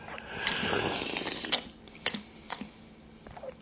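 Tea slurped from a small tasting cup: a long airy sip drawing air in with the tea, lasting about a second. A few small clicks follow.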